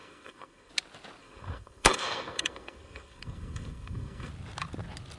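A single 5.56 mm rifle shot firing a 55-grain round, about two seconds in, with a short echo trailing off after it.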